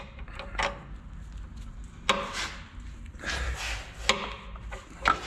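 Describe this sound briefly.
An open-end spanner working the nut of a threaded-rod bushing puller, pressing a rubber-metal control-arm bushing into its housing. It makes irregular metallic clicks, knocks and scrapes as the spanner is turned a little at a time and set back on the nut, with the bushing close to fully seated.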